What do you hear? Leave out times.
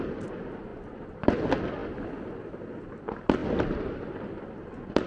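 Fireworks going off.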